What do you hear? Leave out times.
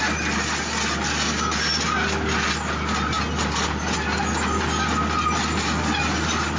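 Diesel dump truck running at a roadside tip.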